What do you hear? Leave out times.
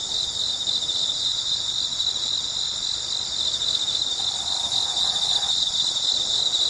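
Crickets chirping in a steady, finely pulsing high-pitched chorus.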